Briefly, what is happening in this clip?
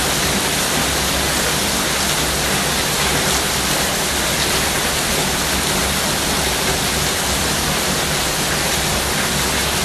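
Rain falling steadily, an even hiss of drops on surfaces.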